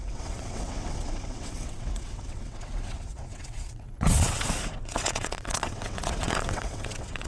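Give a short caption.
Fingers pressing and squeezing cornstarch crunchies and gym chalk powder by hand, giving a crackly, crumbly crunch. It comes in bursts of crunching.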